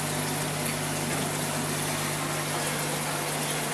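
Aquarium filter pump running steadily with a constant low hum, its outlet jetting aerated water into the tank with a continuous rushing, bubbling noise.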